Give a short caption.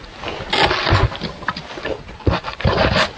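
A few irregular sharp knocks and scrapes.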